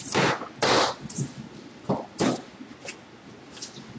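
A large cardboard shipping box being cut open: a blade slitting the packing tape along its top and the cardboard flaps being handled, heard as several short scraping strokes, the sharpest about a second in.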